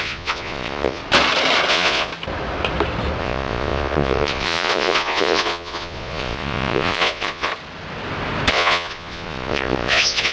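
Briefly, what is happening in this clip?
An old Gateway 2000 desktop computer's steel case and parts being smashed up, with many irregular, sharp crashing impacts, metal clattering and the cracking and breaking of boards and panels.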